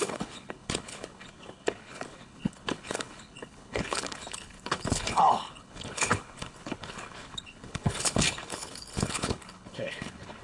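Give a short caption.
Skateboard deck clacking and slapping against a trampoline mat as it is kicked into flips and landed on.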